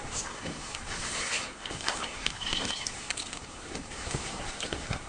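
Choppy water lapping against the hull of a small fishing boat, with scattered knocks and clicks throughout.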